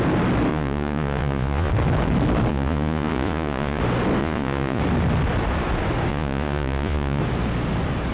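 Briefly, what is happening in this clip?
XBR220 racing quadcopter's motors and propellers heard through the onboard camera's microphone under a loud rushing noise.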